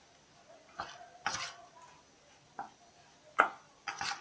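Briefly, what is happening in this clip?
Metal spoon scraping and clinking against a stainless steel bowl while stirring coarsely ground peanuts, in short separate strokes with pauses between them.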